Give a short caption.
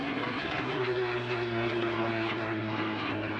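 Hawker Hurricanes and Spitfires flying past, their propeller-driven piston engines running loud and steady.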